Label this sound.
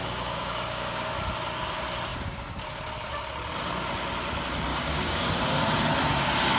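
garbage truck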